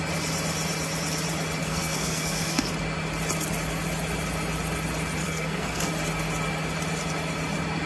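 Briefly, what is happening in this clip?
Metal lathe running with a steady low hum while a hand-held strip is pressed against the turning camshaft, adding a hiss that swells and fades at times.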